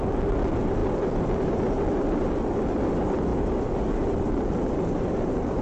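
Vintage R1/9 subway car running at speed, heard from on board: a loud, steady rumble of wheels on rail and running gear with no let-up.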